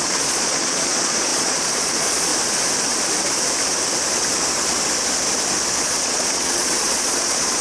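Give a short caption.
Steady rush of a shallow river flowing over stones.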